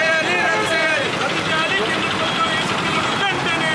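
Protesters' voices shouting slogans, with street traffic noise behind.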